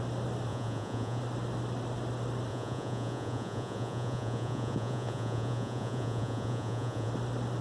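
Aquarium pump running: a faint, steady low hum with an even hiss over it, and a single small click about four and a half seconds in.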